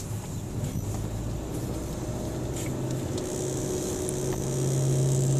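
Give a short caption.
Car engine and road noise heard from inside the cabin of a slowly driven car.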